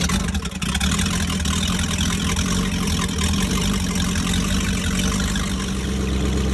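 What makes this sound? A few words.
boat engine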